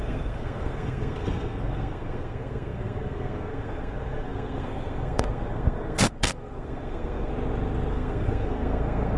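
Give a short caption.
Motorcycle engine running as the bike pulls away and rides along a wet road, steady throughout.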